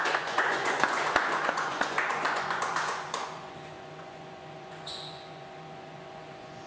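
Spectators clapping for about three seconds after a table tennis point, over a steady hum from the hall. A little past halfway, one short ping of a celluloid table tennis ball bouncing.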